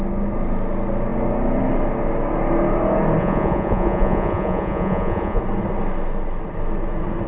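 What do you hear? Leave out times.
A car driving along a road.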